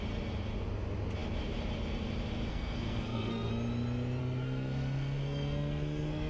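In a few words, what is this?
race car engine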